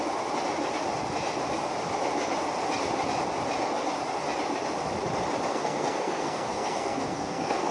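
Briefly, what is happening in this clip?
Passenger coaches of an Indian Railways express train rushing past at speed.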